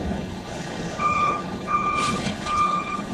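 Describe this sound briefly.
Automated side-loader refuse truck running, its engine humming steadily with several loud clanks.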